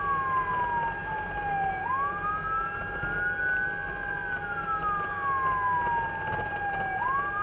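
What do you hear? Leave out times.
Fire truck siren wailing.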